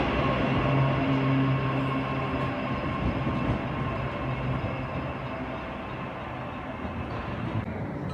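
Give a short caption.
Queensland Rail electric multiple-unit train running alongside a station platform.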